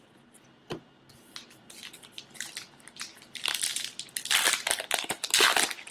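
Plastic-foil wrapper of a baseball card pack being torn open and crinkled. The crackling builds to two loud stretches near the end, after a single sharp click about a second in.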